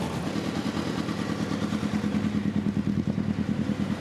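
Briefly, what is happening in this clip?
Formula König race car engine, just started, running steadily with an even pulsing beat, after its cooling system has been filled with coolant.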